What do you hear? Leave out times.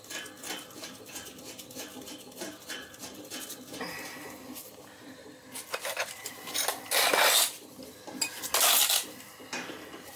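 Metal clinks and clanks of hand tools and fittings at the valve and union of a cast iron radiator being connected.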